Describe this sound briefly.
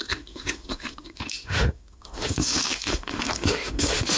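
Close-miked mukbang eating sounds: chewing and slurping of kimchi stew with ramyeon noodles, pork and tofu.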